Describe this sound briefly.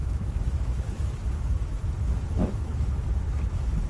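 Vehicle driving along a road: a steady, loud low rumble of tyres and engine.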